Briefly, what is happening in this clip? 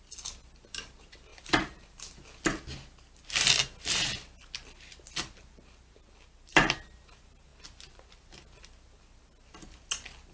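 Eating salad: a fork clicking and scraping in a plastic bowl of lettuce, with crunchy chewing.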